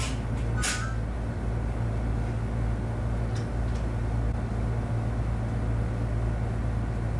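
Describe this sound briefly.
Steady low hum of a hotel room's ventilation.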